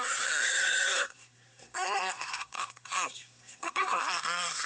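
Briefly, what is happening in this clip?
Newborn baby crying: a string of wails broken by short gasps for breath.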